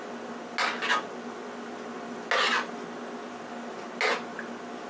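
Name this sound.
spoon and pan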